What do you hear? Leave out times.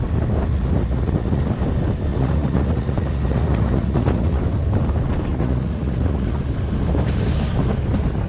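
Wind rushing over the microphone of a camera on a moving motorcycle at road speed, a steady low rumble with the motorcycle's engine running beneath it.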